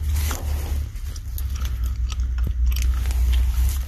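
Clear plastic card sleeves and packaging being handled, giving scattered crinkles and light clicks over a low steady rumble in a car cabin.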